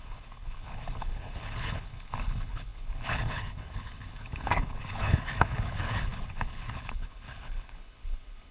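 Water sloshing and splashing close to the microphone, with a cluster of rushes and sharp clicks in the middle, over a steady low rumble.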